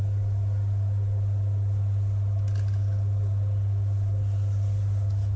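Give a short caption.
Electric potter's wheel motor running with a steady low hum, with a couple of faint clicks.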